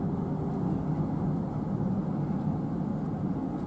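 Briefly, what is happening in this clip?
Road noise inside a moving vehicle.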